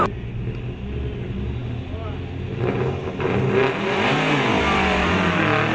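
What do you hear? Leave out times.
Rally car engines at high revs, accelerating hard past trackside and running through the gears, the pitch climbing and dropping again and again. The sound shifts abruptly several times as one car gives way to the next.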